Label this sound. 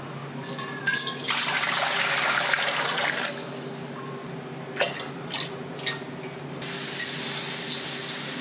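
running water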